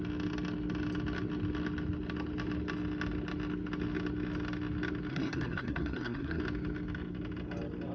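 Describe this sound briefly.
Steady hum of a small electric motor with two held tones, one low and one a little higher, running without change.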